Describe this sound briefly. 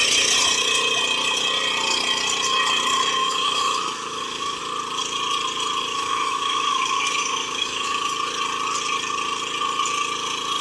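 Small engine of a 7 HP rotary tiller (power weeder) running steadily under way.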